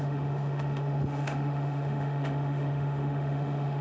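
Steady hum of the International Space Station's cabin ventilation fans and equipment, with a low drone under an even whoosh of air. A few light clicks sound over it, the sharpest about a second in.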